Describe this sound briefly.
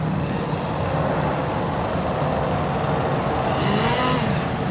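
Radio-controlled racing boats running at speed, their motors a steady high-revving note with several quick swells up and down in pitch as boats sweep past.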